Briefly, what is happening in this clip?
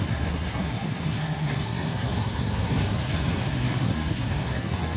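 Scania K340EB coach's diesel engine and road noise heard inside the passenger cabin while under way. The engine note drops and climbs again a couple of times.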